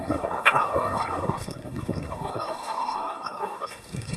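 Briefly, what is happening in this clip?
A flock of hens and roosters clucking while they feed.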